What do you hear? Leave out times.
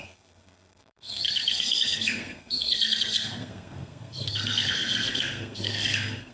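Baby chick peeping.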